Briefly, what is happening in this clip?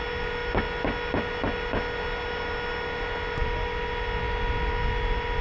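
Distant bursts of fire from a Bradley fighting vehicle's 25 mm chain gun.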